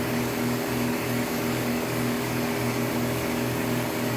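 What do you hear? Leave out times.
Band sawmill running with a steady motor and blade hum as the band blade cuts through a thick block of wood.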